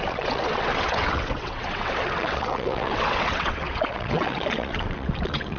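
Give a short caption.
Shallow creek water running and splashing close to the microphone, with a few faint knocks.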